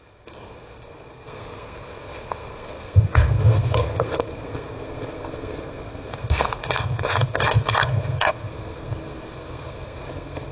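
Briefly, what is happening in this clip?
Makeup brush and clear plastic eyeshadow palette being handled.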